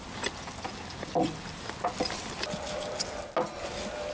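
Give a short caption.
Scattered sharp metal clicks and clinks of pliers working the wire that binds a spit-roasted lamb's legs to the spit bar.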